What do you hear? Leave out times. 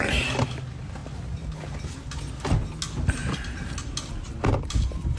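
Low, steady rumble of a vehicle cabin on the move.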